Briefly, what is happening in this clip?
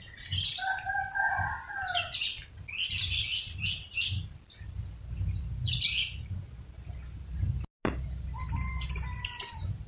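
Small birds chirping and twittering on and off.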